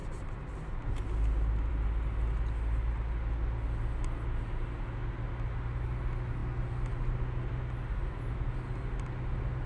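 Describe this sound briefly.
Steady drone of a car driving at highway speed, heard from inside the cabin: a low engine and tyre rumble under an even hiss of road noise.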